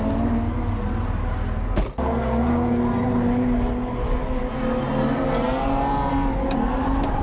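Engine of an automatic Ford AU Falcon heard from inside the cabin, revving up and down as the car is driven hard. A single sharp knock comes about one and a half seconds in.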